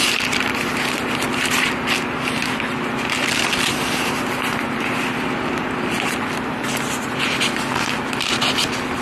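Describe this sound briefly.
Junk journal pages rustling and crinkling as they are handled and turned by hand, in irregular bursts with a few sharper clicks.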